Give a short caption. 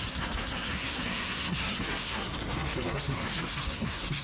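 High-velocity pet dryer blowing air through its hose nozzle onto a freshly bathed dog's coat, a steady loud rushing hiss.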